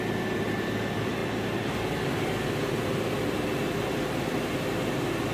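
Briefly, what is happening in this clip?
A tractor and the Lewis Poultry Housekeeper litter de-caker it drives, working as crusted chicken litter is unloaded onto the pile.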